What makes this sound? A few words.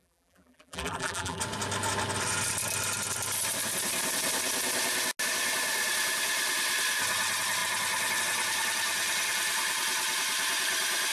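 bench drill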